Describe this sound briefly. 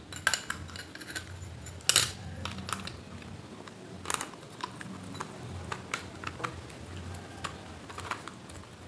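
Small metal parts of a Ventisol fan motor clicking and clinking as it is handled and put back together, with washers set on the rotor shaft and the rotor pushed into the housing against its bearing.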